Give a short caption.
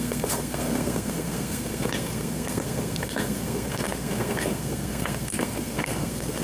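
Close-miked chewing of a soft Twinkie sponge cake with cream filling.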